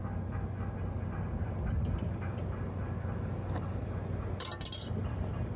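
Brief sharp clinks of a wire crab trap and a plastic crab gauge being handled, loudest about four and a half seconds in, over a steady low hum.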